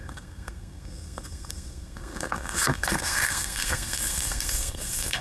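Sheets of paper rustling and sliding as hand-folded journal pages are creased and moved about. It is low at first, then comes in several short, sharp rustles from about halfway in.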